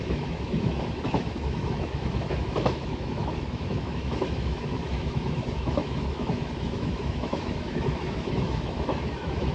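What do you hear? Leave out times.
Train running at speed, heard from on board.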